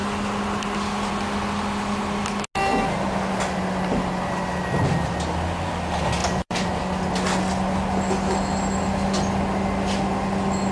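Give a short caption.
Tram running, heard from inside the car.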